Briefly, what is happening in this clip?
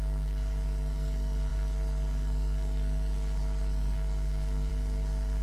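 Steady electrical mains hum with a low buzz, unchanging throughout.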